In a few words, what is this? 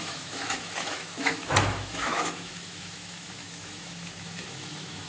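frying pan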